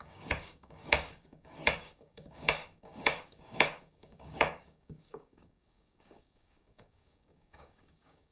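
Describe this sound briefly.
Kitchen knife cutting a carrot on a wooden cutting board.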